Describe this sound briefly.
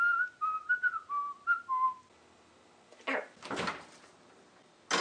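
A person whistling a short tune.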